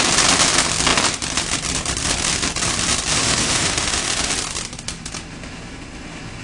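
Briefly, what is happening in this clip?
Ground fountain firework going off.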